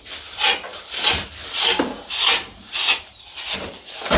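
Metal straightedge scraping across fresh cement plaster as a mason screeds the wall, in a steady series of back-and-forth strokes about every half second.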